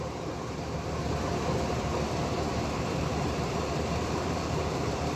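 Steady noise of running machinery, an even mechanical hum and hiss that rises slightly about a second in.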